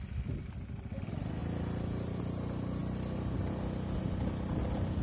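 A motorcycle engine running steadily at low speed. It comes up about a second in and holds an even pitch.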